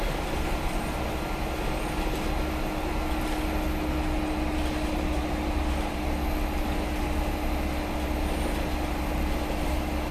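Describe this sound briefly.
Engine of a 2006 ADL Dart SLF single-deck bus running, a loud steady drone heard from inside the passenger saloon.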